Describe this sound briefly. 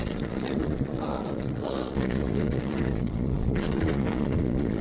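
Mountain bike riding fast downhill on a dirt and gravel trail: tyres rumbling and crunching over the surface, with frequent clicks and knocks from the bike rattling over bumps. Wind rushes over the camera microphone throughout.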